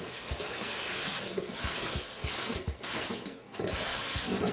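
Kitchen faucet running into a stainless steel sink, the stream splashing over hands being washed under it, with a brief lull about three and a half seconds in.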